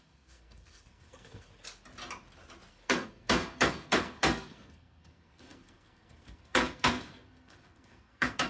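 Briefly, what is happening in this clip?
A hammer driving a chisel into the steel seam of a classic Mini's boot floor lip, metal striking metal, to split the remains of the rear valance from the boot floor skin.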